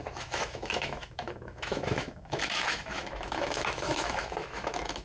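Clear plastic toy packaging crinkling and crackling in irregular bursts as hands handle and work at it to get it open.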